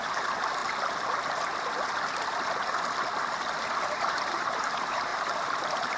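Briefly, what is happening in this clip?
Small creek running steadily, its water spilling down a short rocky chute into a shallow pool.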